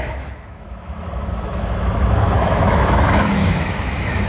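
Passenger train passing at speed close by, a rushing rumble with a steady low drone. It dips briefly just under a second in, then swells to its loudest about three seconds in.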